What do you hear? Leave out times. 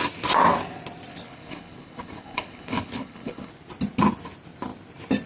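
Kitchen knife chopping on a cutting board.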